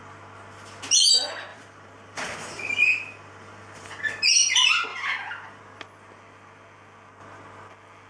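An animal in the room calling three times, loud harsh cries about one, two and four seconds in, over a steady low hum.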